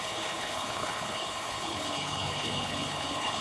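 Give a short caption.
Electric hand mixer running steadily with a high whine as its twin beaters whip heavy cream.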